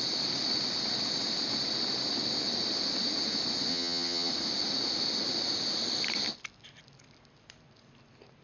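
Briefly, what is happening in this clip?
Kitchen cook torch flame hissing steadily.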